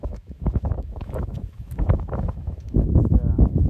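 Wind buffeting the phone's microphone: a gusty low rumble that grows louder in the last second.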